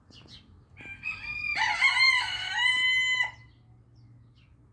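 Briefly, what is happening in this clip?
Orpington and Marans roosters crowing in turn, about five crows in all.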